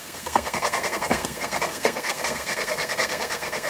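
Cotton swab wet with lighter fluid rubbed briskly back and forth over the hard plastic of a toy playset base, a faint scratching in quick, even strokes, several a second, starting about half a second in.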